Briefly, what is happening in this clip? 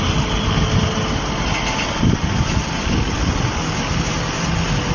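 Hydraulic straw baler and its inclined feed conveyor running: a steady machine hum and rumble with a few short knocks.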